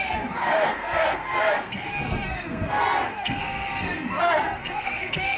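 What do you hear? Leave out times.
Crowd of protest marchers shouting and calling out, several voices at once.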